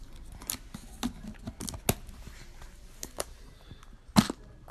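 Scattered light clicks and taps of things being handled, with one louder knock about four and a half seconds in.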